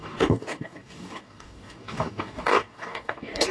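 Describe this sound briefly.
Corrugated cardboard shipping box being opened by hand.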